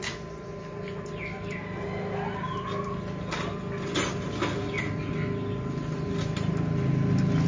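Light metallic clicks of a socket driver on an electric motor's terminal studs and nuts, a handful of separate ticks, over a steady low hum that grows louder near the end. Short falling bird chirps come and go behind it.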